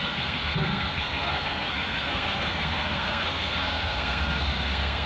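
A compressor running: a steady mechanical hum and hiss, with a fast, light ticking over the first half and a soft knock about a second in.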